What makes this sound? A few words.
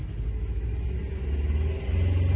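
boat motor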